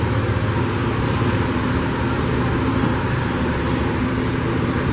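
Steady machine hum with an even hiss over it, unchanging throughout, like a fan or ventilation unit running.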